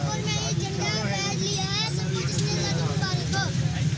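A child's voice speaking over a steady low rumble.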